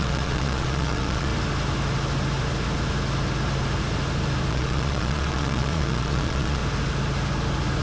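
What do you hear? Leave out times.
Helicopter in flight: steady, loud engine and rotor noise with a strong low hum.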